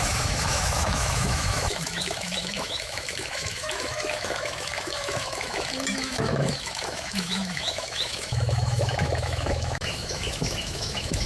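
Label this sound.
outdoor ambience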